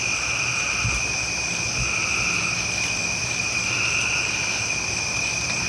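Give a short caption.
Night chorus of crickets: a steady high-pitched trill.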